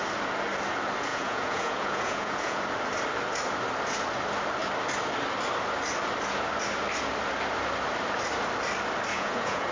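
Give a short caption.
Kitchen scissors snipping off the fins of a sole.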